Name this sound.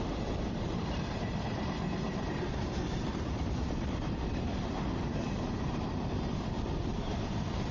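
freight train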